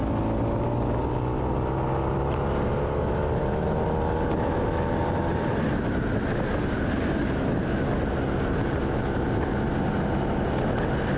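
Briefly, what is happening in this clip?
Honda VFR1200X V4 engine pulling under acceleration.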